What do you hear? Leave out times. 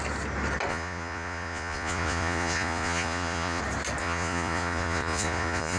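Idling diesel dump truck giving a steady low hum, while air-line gladhand couplers, hoses and chains clink and clank as they are handled.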